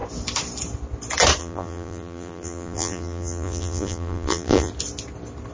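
Cardboard shipping box being opened by hand: scattered clicks, scrapes and rustles of cardboard and tape, with two sharper knocks, the louder about one and a half seconds in and another about four and a half seconds in.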